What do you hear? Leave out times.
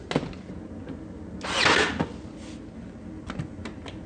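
Ryobi brad nailer firing brads through quarter-round shoe molding into the baseboard.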